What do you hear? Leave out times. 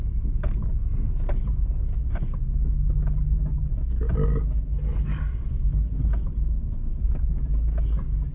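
Off-road vehicle engine running at low speed while crawling over a rocky trail, heard from inside the cab as a steady low drone, with frequent short clicks and knocks from rocks under the tyres and the body rattling.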